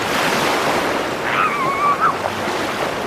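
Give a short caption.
Small waves washing up and drawing back on a sandy shore.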